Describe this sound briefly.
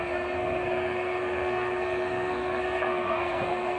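Shop vac motor running steadily with a constant whine, powering an upholstery extractor as its clear tool is drawn over the wet couch fabric.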